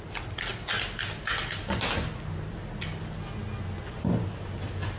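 A deck of tarot cards shuffled by hand: a quick, irregular run of card clicks and snaps through the first two seconds, then one sharp thump a little over four seconds in.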